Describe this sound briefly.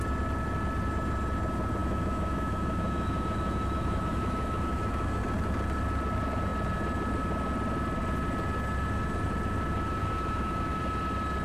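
Helicopter running steadily: a loud, continuous drone with a fast regular pulse and a steady high whine over it.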